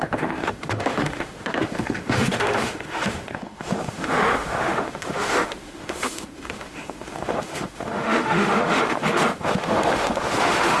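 A plastic barrel set down on a wooden sledge with a low thump at the start, followed by clicks and rustles of rope and clothing being handled. From about seven and a half seconds in, a denser crunching and scraping of packed snow as a block of snow is cut and lifted.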